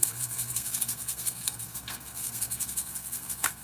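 Steak frying in butter in a pot, a steady crackling sizzle, with a few sharper rattles as seasoning is shaken over it from a shaker bottle.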